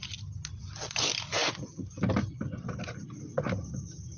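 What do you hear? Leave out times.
Handling noise from an analog multimeter and its test leads being moved over a washing machine's wiring.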